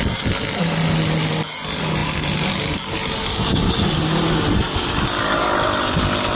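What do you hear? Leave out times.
Spanner working the nuts on the lining bolts of a ship's anchor windlass brake band: scattered metal clicks and knocks, with a low steady hum that comes and goes.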